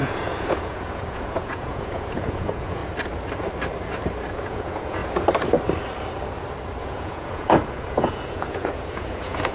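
Intake hose and air box being handled and pulled loose under the bonnet: scattered faint clicks and knocks, with one sharp click about seven and a half seconds in.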